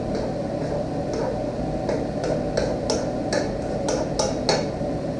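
Cooking spoon clicking and scraping against a frying pan while stirring rice and vegetables: about a dozen light, irregular taps, over a steady low hum.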